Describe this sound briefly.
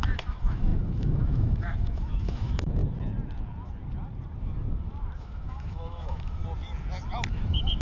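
Outdoor field ambience dominated by a loud, uneven low rumble of wind buffeting the microphone.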